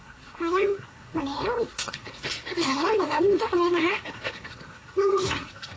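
Husky's whining, yowling "talk" while it begs for treats: a string of drawn-out calls that slide up and down in pitch, in short bouts with pauses between.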